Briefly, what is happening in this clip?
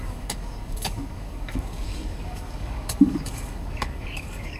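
Small hand hoe working dry, clumpy soil: scattered scrapes and clicks of the blade in the dirt.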